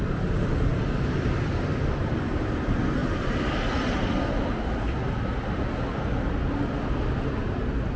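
Steady outdoor traffic rumble from buses and cars at a kerbside road, a low even noise that swells slightly around the middle and cuts off suddenly near the end.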